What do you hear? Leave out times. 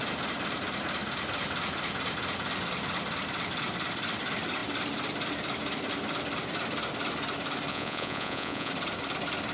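Fiat 640 tractor's diesel engine running steadily at a constant speed.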